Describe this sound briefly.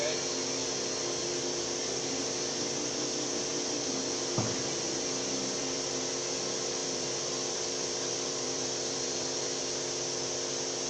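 Steady mechanical hum with several fixed tones and a high hiss.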